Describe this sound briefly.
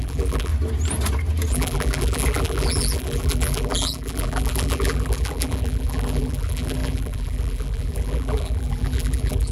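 Gross Gaz 62 E drum wood chipper running under load, its knife drum chopping wooden offcuts and laths into chips: a steady low hum under a dense, rapid crackle and clatter of cutting.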